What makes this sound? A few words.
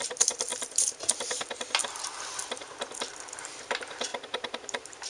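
plastic bag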